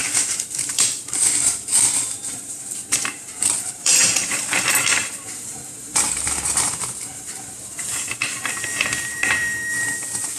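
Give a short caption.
Dry coconut pieces and dried red chillies dropped by hand into a steel mixer-grinder jar, with scattered clinks and clatters of steel vessels being handled.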